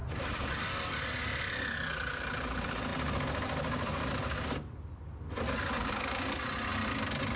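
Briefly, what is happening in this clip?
Reciprocating saw cutting through the sheet steel of a car door. It runs in three cuts.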